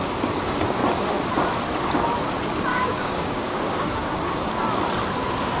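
Steady seashore noise of calm water lapping and wind, with a few faint brief tones about three seconds in.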